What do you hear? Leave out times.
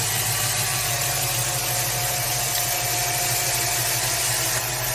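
A Jeep's 5.7-litre HEMI V8 idling steadily, running on oil dosed with ProLube treatment to see whether it idles smoother.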